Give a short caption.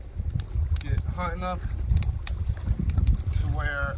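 Wind buffeting the microphone in a steady, gusty low rumble, with occasional light clicks and knocks as split wood is set on a small campfire.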